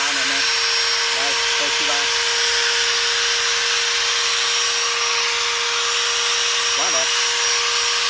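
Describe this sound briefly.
Toshiba 100 V, 510 W angle grinder running unloaded at full speed with a steady high whine, running smoothly.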